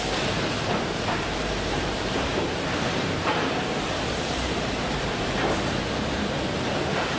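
Steady, loud factory noise like a constant hiss or rush, with a few faint knocks.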